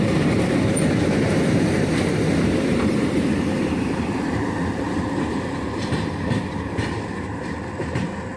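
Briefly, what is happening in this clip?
WDM3A diesel-electric locomotive running light.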